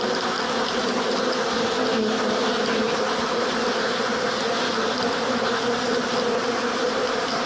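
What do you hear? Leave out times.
Many honeybees buzzing as they fly in and out of hive entrances: a steady hum.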